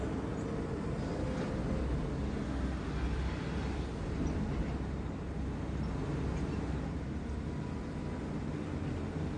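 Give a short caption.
Hydraulic excavator's diesel engine working under load, a steady low drone that swells and eases as the machine digs and swings, heard from the operator's cab. A few brief knocks come through now and then.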